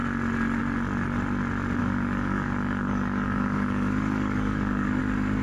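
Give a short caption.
RX9 50 cc motorcycle's single-cylinder engine running as it is ridden.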